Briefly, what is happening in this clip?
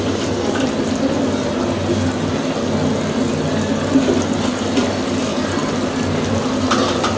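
Chili sauce simmering in a kadai, a steady watery bubbling hiss, with a few faint clicks of a spoon stirring cornflour into water in a cup.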